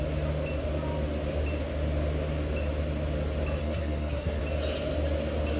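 Xiaomi Mi electric scooter beeping: short high-pitched beeps about once a second, over a steady low hum. It is the repeated warning beep of a scooter not yet activated in the Mi Home app.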